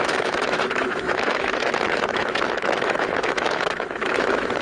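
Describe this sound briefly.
Ferrari F430's V8 engine running hard, heard from inside the open-top cabin with wind buffeting the microphone.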